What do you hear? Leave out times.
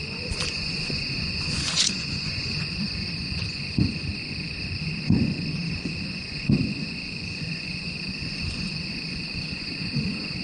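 Steady evening insect chorus, two unbroken high-pitched trills.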